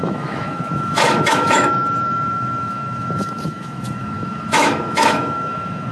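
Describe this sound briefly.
Electric hoist carrying a heavy timber block, jogged in short bursts from a remote.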